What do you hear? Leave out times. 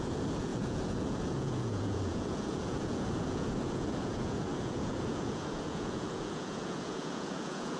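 Steady wash of surf breaking and running up the beach, mixed with wind buffeting the microphone.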